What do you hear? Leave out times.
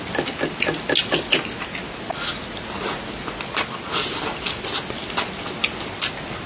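A person chewing food up close.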